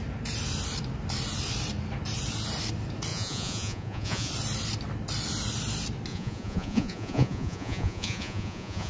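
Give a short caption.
Aerosol spray-paint can hissing in repeated short bursts, with brief breaks between passes.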